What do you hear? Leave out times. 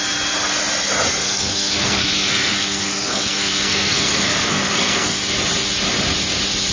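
Craftsman pressure washer running steadily, its motor and pump humming under the hiss of the high-pressure water jet as it sprays a car's wheel and tyre, along the rocker panel and into the wheel well.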